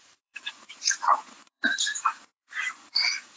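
A faint voice, whispering or speaking very low, in short broken bursts with dead silence between them.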